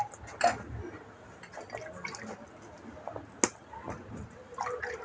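Milk squirting by hand from a water buffalo's teats into a metal tumbler: short, irregular spurts, one sharper than the rest about two-thirds of the way through.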